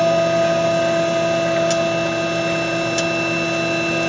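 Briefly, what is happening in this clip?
Laguna IQ CNC router humming steadily at one constant pitch while it homes its axes after power-on, with a few faint ticks.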